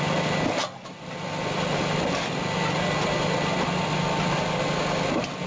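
Homemade belt-driven firewood chopping machine running steadily, with a few sharp knocks as it chops wood. The sound dips briefly about a second in and builds back up.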